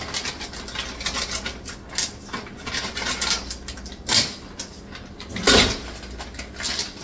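Plastic bag of shredded cheese crinkling and rustling as it is handled, with two sharp clicks about four and five and a half seconds in.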